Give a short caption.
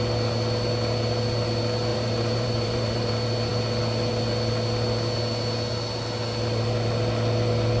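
Vacuum cleaner running at a steady pitch, a whine over rushing air.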